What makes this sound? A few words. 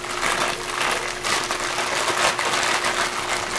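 frying food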